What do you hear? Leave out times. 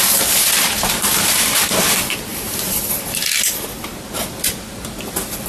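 Plastic parcel wrapping crinkling and rustling in long stretches of dense crackle as it is pulled open and off a box by hand.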